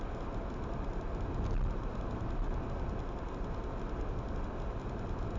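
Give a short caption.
Steady road and engine noise of a car being driven, heard from inside the car.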